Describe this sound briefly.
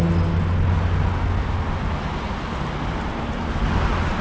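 Low hum of a motor vehicle's engine over a steady low rumble.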